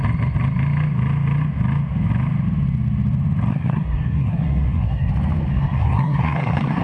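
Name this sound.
vehicle engine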